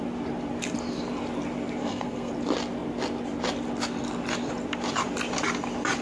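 Crisp crunching bites and chewing of raw cucumber close to the microphone, with a sharp crunch about two and a half seconds in and a quick cluster of louder crunches near the end.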